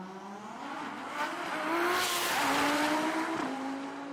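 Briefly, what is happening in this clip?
A high-performance car accelerating hard.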